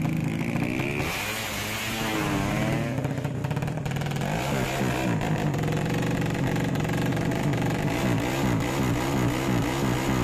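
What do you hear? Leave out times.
Drag-race underbone motorcycle with a 200cc engine and open racing exhaust, running loud and being revved.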